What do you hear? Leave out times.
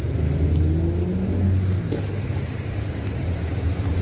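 Road traffic: cars passing steadily with a low rumble.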